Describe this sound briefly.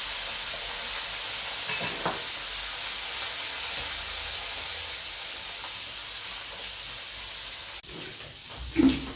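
Chicken pieces frying in a pan of hot oil lightly dusted with flour, a steady sizzle.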